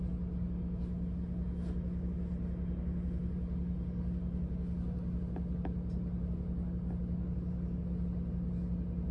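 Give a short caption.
Interior of a moving city bus: engine and road rumble.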